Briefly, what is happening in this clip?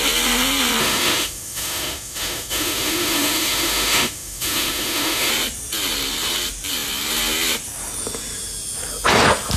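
Electric nail drill with a sanding disc bit filing an acrylic nail in a series of short passes.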